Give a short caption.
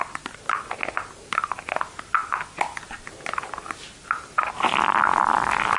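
Shaving cream foam squished and worked close to the microphone.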